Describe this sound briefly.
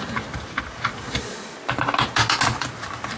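Clicks and taps of the small plastic and metal parts of a Burago diecast model car being handled, pressed together and set down while it is reassembled by hand. They come in scattered flurries with short pauses between them.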